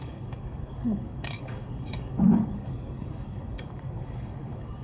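Spoon and fork clinking and scraping on a dinner plate during a meal, as light scattered clicks. About halfway through comes one short, dull low thud, the loudest sound.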